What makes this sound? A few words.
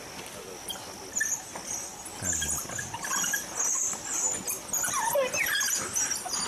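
wild dog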